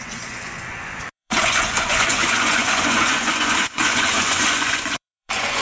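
Pink syrup mix poured in a stream into a plastic bucket, splashing steadily. After a brief break about one and a half seconds in, louder sloshing and splashing as ice cubes are tipped into the liquid and stirred with a wooden stick. A second short break to silence comes near the end.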